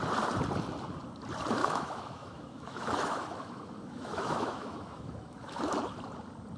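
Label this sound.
river waves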